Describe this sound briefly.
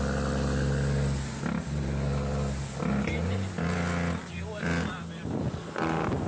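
Cummins L10 diesel engine of a straight-piped Leyland truck, heard from inside the cab while driving: a loud, steady engine note that shifts in pitch and breaks off briefly several times.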